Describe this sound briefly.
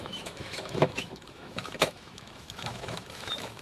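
Close rustling and scattered knocks of clothing and gear being moved around right by the microphone.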